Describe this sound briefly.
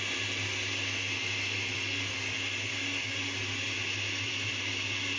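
Rotel ProMix 474 blender's motor running at a steady speed, blending a thick green raw-food smoothie in its glass jar: an even, constant-pitch whir with a hissing chop of the liquid.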